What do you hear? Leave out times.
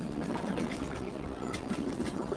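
Miniature ride-on train rolling along its track, heard from aboard.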